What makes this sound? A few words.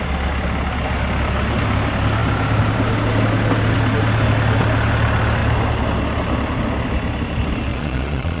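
hi-rail truck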